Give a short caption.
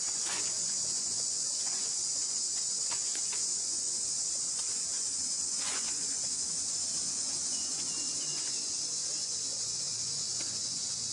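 A steady, high-pitched chorus of insects droning without a break, with a few faint clicks scattered through it.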